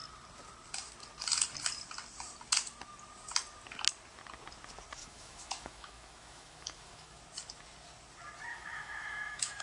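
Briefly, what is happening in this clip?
Scattered small clicks, taps and rustles of a kitten batting at and biting a foam toy dart on a fabric sofa.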